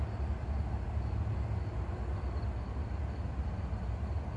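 Steady low outdoor rumble with a faint, pulsing high tone running through it.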